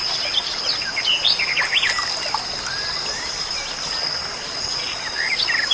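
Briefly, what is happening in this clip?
Outdoor nature ambience.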